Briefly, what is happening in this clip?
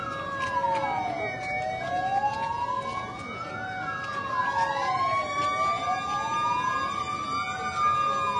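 Emergency vehicle siren wailing.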